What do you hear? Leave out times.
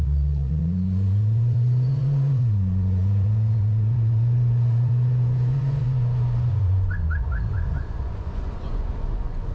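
Suzuki Jimny JB74's 1.5-litre four-cylinder through an aftermarket GReddy exhaust, heard from inside the cabin with the windows open.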